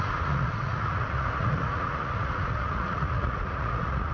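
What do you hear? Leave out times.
Freefall wind rushing over a skydiving camera's microphone: a loud, steady rush with a low rumble and a steady high tone running through it.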